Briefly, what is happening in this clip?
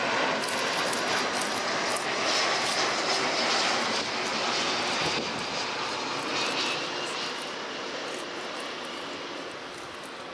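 Airbus A340-300's four CFM56-5C4 turbofan engines on final approach.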